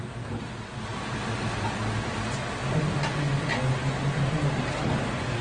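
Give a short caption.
Metal spoon clinking and scraping against a large aluminium basin and a plate as cooked food is scooped out, in many short sharp knocks. A low hum comes and goes underneath.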